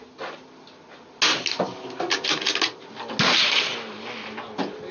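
.22LR rifle gunshots at a range: a sharp crack about one and a half seconds in, and another just past three seconds with a short echo after it. Several fainter cracks and clicks come between them.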